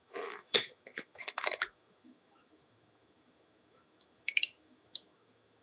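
Plastic screw cap of a drinkable yogurt bottle twisted open. A short rustle, then a sharp crack and a run of small crackling clicks as the seal breaks, about half a second in. A few light clicks follow a few seconds later.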